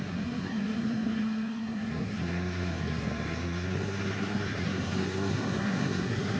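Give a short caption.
Tractor diesel engine running steadily with a constant hum as it pulls a loaded silage trailer past.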